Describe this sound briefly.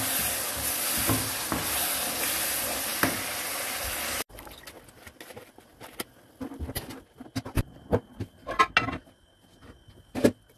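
Mutton and green-chilli masala sizzling hard in a non-stick wok while a wooden spatula stirs and scrapes it, with frequent knocks of the spatula against the pan as it is fried down.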